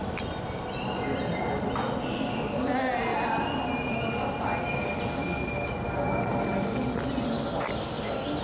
Eremitage, Bayreuth, Deutschland - neues Schloss
Eremitage, neues Schloss - olympus ls-5
Bayern, Deutschland, May 2013